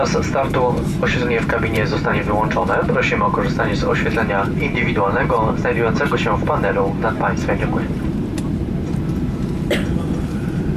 Poznan, Lawica Airport, runway - awaiting for takeoff
right after boarding a boeing 373. the pilot greets the passengers, gives details about the flight, explains safety instructions. excited conversations of those who fly for the first time and those who foresee the plane crashing. clinking safety belt buckles, gushing jet engines.
a lady coughing - she infected me with a bad clod eventually. interesting to have a recording of moment of being infected.
Bukowska, Poznań, Poland, 23 September 2012